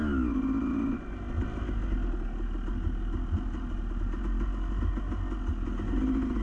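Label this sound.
motorcycle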